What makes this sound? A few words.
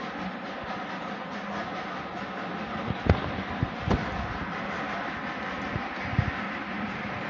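train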